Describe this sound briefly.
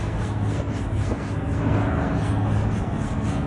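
A felt whiteboard duster rubbing across a whiteboard in repeated wiping strokes, over a steady low hum.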